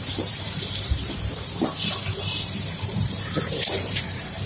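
Soft scrapes and light clicks of bread being shifted on a flat iron griddle, with a sharper tap about three and a half seconds in and another near the end.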